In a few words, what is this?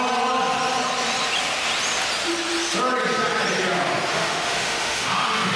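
PA announcer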